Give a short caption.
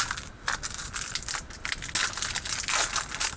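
Foil wrapper of a Panini Select hockey card pack being torn open and crinkled by hand: an irregular run of sharp crackles and rustles.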